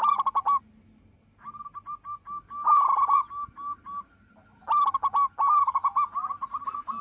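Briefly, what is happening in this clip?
Zebra dove (local perkutut) cooing.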